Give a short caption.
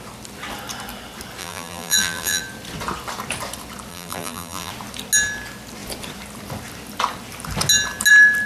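Dogs eating from their bowls: soft licking and chewing, broken by about five short, bright metallic clinks as a collar tag knocks against the bowl.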